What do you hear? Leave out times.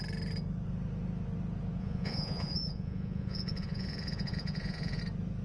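Tow truck's engine running steadily while its winch drags an SUV up out of a ditch.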